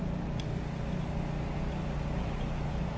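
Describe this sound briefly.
Steady low hum and hiss of background noise from an old camcorder recording, with no barking.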